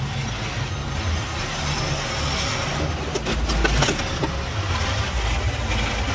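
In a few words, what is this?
truck engine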